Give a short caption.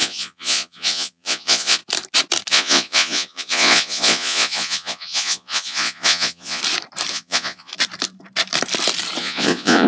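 Scissors cutting along the edge of a padded paper mailer in a rapid series of short snips and crunching strokes.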